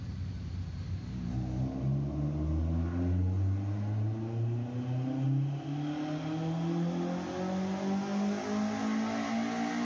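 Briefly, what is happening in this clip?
Toyota Corolla AE111's four-cylinder engine doing a full-throttle dyno pull.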